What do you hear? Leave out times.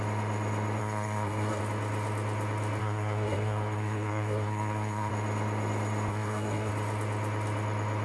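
CNC machining centre milling a steel block with a disc milling cutter: a steady machine hum with a few fixed tones that holds unchanged.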